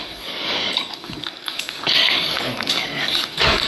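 A plastic candy wrapper crinkling and rustling in irregular spells as it is handled and pulled open, with a few sharp clicks near the end.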